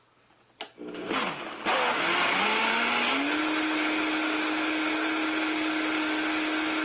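Vitamix blender switched on with a click about a second in; its motor whine climbs in pitch in steps over the next two seconds as it speeds up, then runs steadily blending the thick puréed soup, and starts to slow at the very end.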